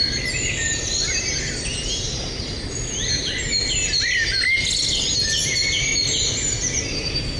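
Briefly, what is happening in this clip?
Many small birds chirping and twittering at once: a dense, unbroken chorus of quick high chirps over a faint background hiss.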